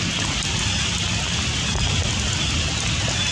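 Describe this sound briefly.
Steady rain falling through forest leaves, with many scattered sharp drip taps.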